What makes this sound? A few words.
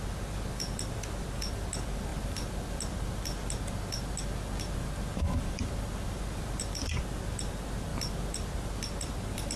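computer mouse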